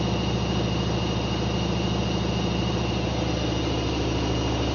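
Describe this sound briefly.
Daewoo DWD-FT1013 front-loading washing machine spinning at 800 rpm with an unbalanced load: a loud, steady hum of motor and drum.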